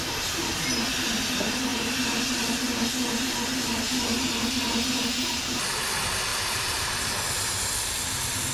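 Oxy-fuel cutting torch on a Koike automatic gas cutting machine hissing steadily as it cuts through steel plate, over a steady low hum. The sound shifts about five and a half seconds in.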